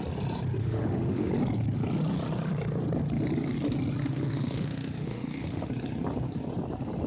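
Heavy surf breaking on a beach: a steady, low rumble of waves with wind buffeting the microphone.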